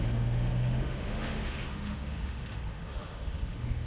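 Pool water sloshing and splashing as a man swims through it, with a low steady hum lasting about a second near the start and coming back near the end.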